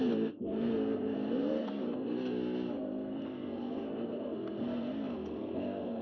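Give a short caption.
KTM dirt bike engine rising and falling in revs as the throttle is worked on and off along a trail.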